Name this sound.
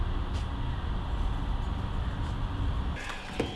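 outdoor ambience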